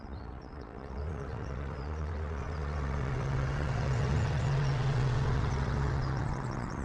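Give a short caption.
Car driving along a road.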